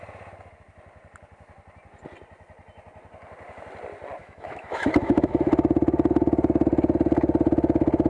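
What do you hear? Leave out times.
Dirt bike engine.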